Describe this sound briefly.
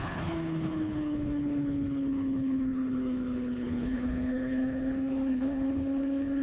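Race-track vehicle engine running hard through a lap, its pitch rising and falling with throttle and gear changes.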